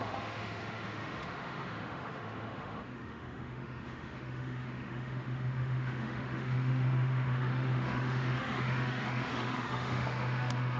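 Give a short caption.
Road vehicle noise: a car engine hum with steady road and tyre noise.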